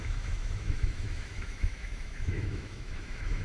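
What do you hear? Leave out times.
Wind buffeting a skier's action-camera microphone in an uneven low rumble, over the hiss of skis sliding and scraping on packed snow.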